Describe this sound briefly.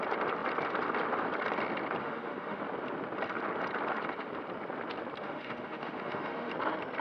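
Electric mountain bike riding fast down a dirt trail: a steady crunch and rattle of tyres over dirt and gravel, with sharp clicks and knocks from bumps through the frame and suspension.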